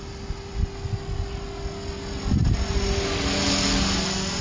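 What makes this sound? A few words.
RC helicopter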